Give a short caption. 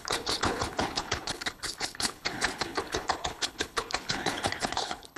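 A hand tamper pounding salted, shredded red cabbage in a stainless steel bowl.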